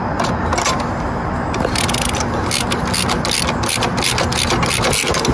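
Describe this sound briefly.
Ratchet wrench with a socket extension clicking as bolts are tightened down.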